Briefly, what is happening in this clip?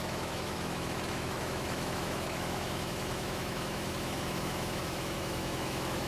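Lycoming IO-390 four-cylinder aircraft engine with its propeller, running steadily at about 1280 RPM on the ground.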